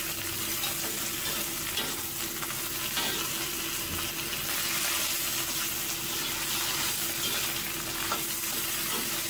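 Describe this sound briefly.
Stir-frying in a wok with a metal spatula.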